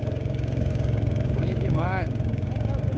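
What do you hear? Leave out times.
Small boat's engine running steadily, with a low, even drone.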